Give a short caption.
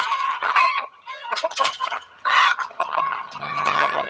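A flock of chickens clucking continually. Short scrapes and knocks from a hoe working through old straw on the coop floor come in between the calls.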